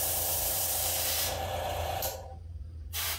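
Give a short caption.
Airbrush spraying paint.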